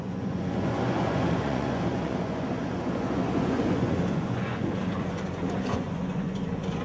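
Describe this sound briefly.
Dodge pickup truck driving off along a dirt track: the engine runs steadily.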